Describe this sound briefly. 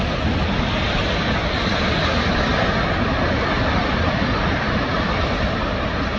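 Rough sea surf breaking over volcanic rocks and a stone jetty.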